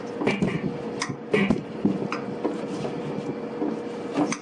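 Bakpao dough being kneaded by hand in a stainless steel bowl: irregular knocks and thuds as the dough is pushed down and the metal bowl shifts against the wooden board, over a steady hum.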